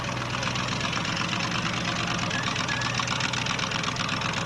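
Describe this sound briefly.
Lifted monster-truck pickup's engine, with carburettor stacks poking through the hood, idling steadily at low revs.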